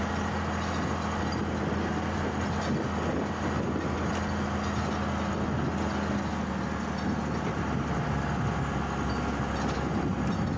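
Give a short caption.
2002 Dodge Ram's 24-valve 5.9-litre Cummins turbo diesel inline-six running steadily under load at low speed, towing a roughly 22,000 lb dozer on a trailer in two-wheel-drive low range.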